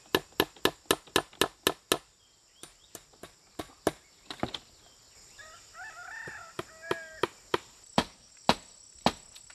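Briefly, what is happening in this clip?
Insects drone steadily over barbed-wire fence work.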